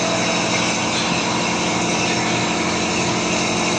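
A steady machine hum with a fixed pitch, like a small motor running.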